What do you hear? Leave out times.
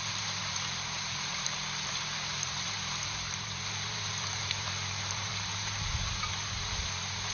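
Steady rain falling on broad elephant-ear leaves: a continuous even patter with scattered sharper drop ticks.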